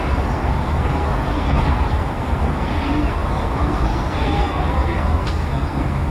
The palace of students, Dnipro, Ukraine - The palace of students - Outdoors [Dnipro]